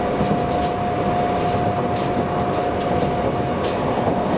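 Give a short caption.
Kintetsu commuter train running, heard from inside the carriage.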